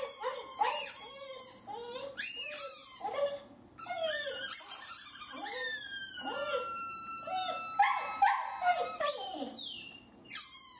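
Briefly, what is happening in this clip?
An American bulldog howling at a really loud squeaky ball that is squeezed again and again.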